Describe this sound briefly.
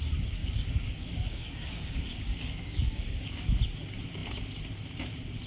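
Outdoor ambience: a steady high chorus of chirping birds over a low, uneven rumble.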